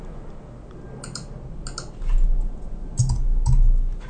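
A few separate, fairly quiet computer keyboard keystrokes, starting about a second in.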